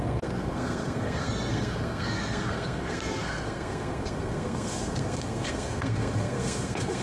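A crow cawing: about four harsh caws in quick succession in the first three seconds or so. A few sharp knocks follow in the second half, the loudest about six seconds in.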